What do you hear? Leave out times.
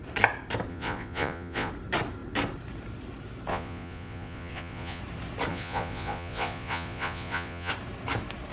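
Chef's knife chopping vegetables on a wooden cutting board.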